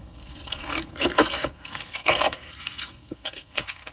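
Scissors snipping through a paper tag: several short, crisp cuts at an irregular pace, with light paper rustle between them.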